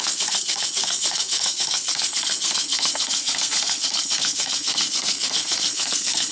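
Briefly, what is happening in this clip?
Large vertical model steam engine running steadily, its exhaust chuffing in a fast, even hissing beat.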